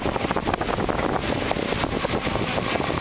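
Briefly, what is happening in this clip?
Bobcat 341 compact excavator's diesel engine running under load while its hydraulic breaker hammers the concrete roof slab in rapid repeated blows.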